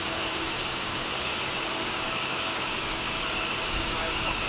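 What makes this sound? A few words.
car engine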